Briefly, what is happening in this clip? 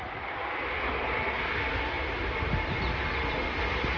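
Korean Air jet airliner's engines rolling along the runway.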